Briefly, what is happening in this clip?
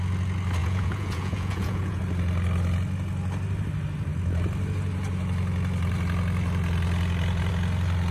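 Komatsu D20A bulldozer's diesel engine running steadily and loud.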